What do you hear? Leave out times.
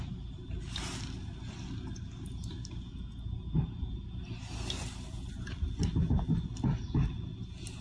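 Small, scattered metal ticks and scrapes as a slightly magnetic pick sets a valve keeper into the groove of a compressed valve stem on a Miata BP cylinder head. A steady low hum runs underneath.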